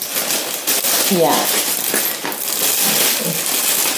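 Clear cellophane gift-basket wrap crinkling and rustling as it is gathered and handled, in irregular small crackles.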